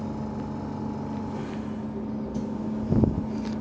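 Steady machine hum holding a low and a higher tone, with a brief low thump about three seconds in.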